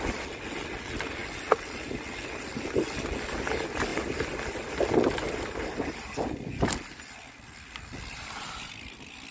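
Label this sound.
wind noise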